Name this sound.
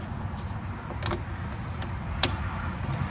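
brake shoe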